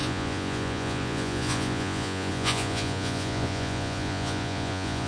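Samsung convection microwave oven running a grill cooking program with a steady low hum, with irregular sharp clicks scattered through it. Near the end the hum's pitch shifts slightly.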